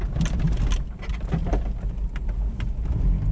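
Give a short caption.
Toyota Land Cruiser KZJ78's 1KZ-T 3.0-litre turbo-diesel engine pulling the truck along a rough dirt track, heard from inside the cabin, its note rising and falling. Frequent knocks and rattles come through as it goes over bumps.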